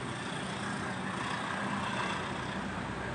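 Passenger train coaches rolling past on the rails, a steady rumble of wheels on track. A steady low hum joins about halfway through.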